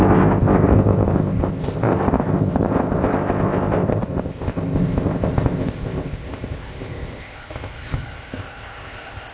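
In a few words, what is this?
wind noise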